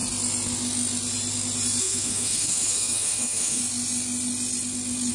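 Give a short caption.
Bench grinder running with a wire wheel scrubbing rust off the metal parts of a 1940s toy piano: a steady motor hum under a harsh scratching hiss.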